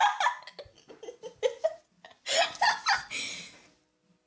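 A person laughing close to the microphone in breathy giggling bursts, one at the start and a longer one about two and a half seconds in, with a short one between.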